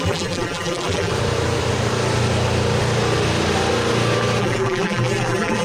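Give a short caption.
An engine running steadily with a low hum, growing gradually louder, over general street noise.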